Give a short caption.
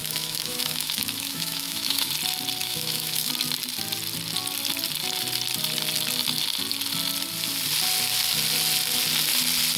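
Venison cubes sizzling in hot olive oil in a cast iron Dutch oven as they brown, with a few light clicks of metal tongs against the pot.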